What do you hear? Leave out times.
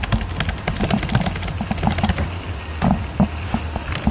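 Laptop keyboard keys being tapped in irregular, light clicks over a faint steady low hum.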